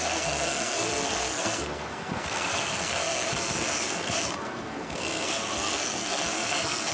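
A catamaran under way: a steady engine-like rumble with the hiss of wind and water. The hiss drops out abruptly twice, about one and a half and four and a half seconds in.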